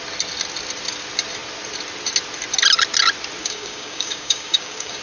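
Screwdriver undoing the screws of a perforated metal instrument cover: scattered small clicks and ticks, with a short louder scrape about three seconds in.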